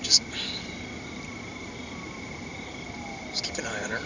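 Steady high-pitched trill of night crickets. A person whispers softly over it, once about a third of a second in and again near the end.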